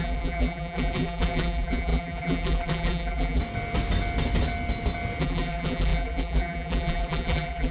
Mingde St., Huatan Township - in the railroad crossing
in the railroad crossing, The train runs through
Changhua County, Taiwan, 18 March